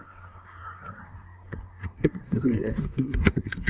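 Computer keyboard keys clicking as a short phrase is typed, a run of quick keystrokes in the second half, with voices talking over it and a steady low hum underneath.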